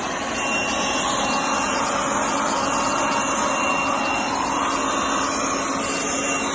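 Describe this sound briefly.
OKP K8 robot vacuum cleaner running, a steady whir with a constant high-pitched tone over it.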